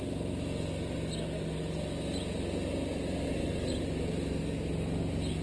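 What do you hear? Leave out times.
Sparrows chirping over and over, with a few sharp pecking knocks on a baguette carried loudly through the tent pole and guy line. Under them a steady low engine hum, the lawn tractor, grows louder.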